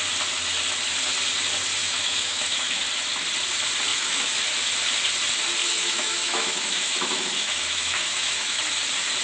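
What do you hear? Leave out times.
Pabda fish and drumstick pods sizzling steadily in hot oil in a wok, with a few light clicks of a metal spatula.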